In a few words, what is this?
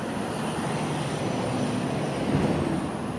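traffic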